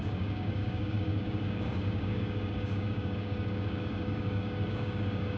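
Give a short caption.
Steady factory machinery drone: a low hum under a constant mid-pitched tone.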